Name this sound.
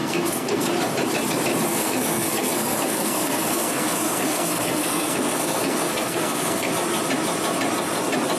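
diesel engine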